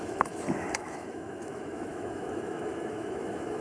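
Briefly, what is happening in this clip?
Jetboil gas canister stove burning steadily under a frying pan with a hamburger cooking, a continuous hiss.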